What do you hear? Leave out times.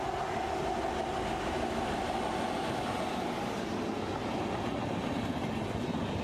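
Express train with an Indian Railways WAP-7 electric locomotive passing at speed.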